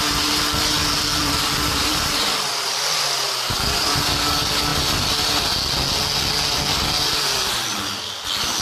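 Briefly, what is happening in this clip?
Angle grinder with a sanding disc running against a wooden sword grip, sanding it down.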